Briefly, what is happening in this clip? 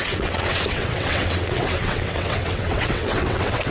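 Footsteps walking along a grassy dirt trail, with irregular light crunches and scuffs throughout.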